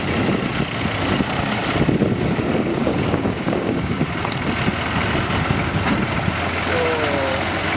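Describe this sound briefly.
Semi-truck diesel engine running steadily under load while slowly pulling a heavy trailer, with a couple of brief faint squeaks.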